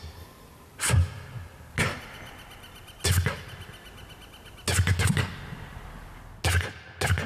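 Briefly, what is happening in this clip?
A few scattered knocks.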